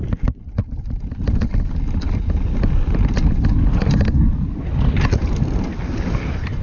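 Mountain bike descending fast on a loose dirt and gravel trail: a steady rush of wind on the microphone and tyre rumble, dotted with sharp rattles and knocks from the bike. A few separate knocks come first, and the rush starts about one and a half seconds in.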